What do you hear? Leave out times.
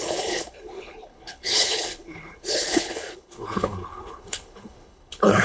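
Instant cup ramen noodles being slurped from the cup with chopsticks in a run of quick, hissing slurps, with breaths in between as the noodles are eaten at speed.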